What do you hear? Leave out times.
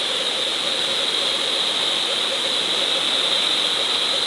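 Steady underwater hiss picked up by a submerged GoPro in its housing on the bottom.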